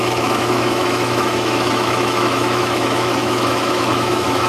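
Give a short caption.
Small benchtop metal lathe running steadily with a motor and gear whine while its tool takes the final cut, turning a 12L14 steel pin down to diameter.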